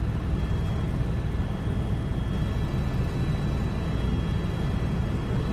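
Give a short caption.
Helicopter in flight heard from inside the cabin: a loud, steady drone of engine and rotor, with thin steady whining tones above it.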